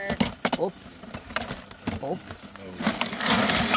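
Hard plastic ice packs and bottles being handled in a plastic cooler box. There are a few light knocks, then a scraping, rattling rustle near the end.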